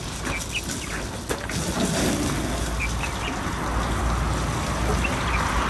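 Young broiler-type chickens giving short, soft peeping calls now and then while feeding, over a low background hiss.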